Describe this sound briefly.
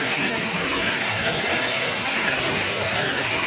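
Bottling-line machinery running on a factory floor.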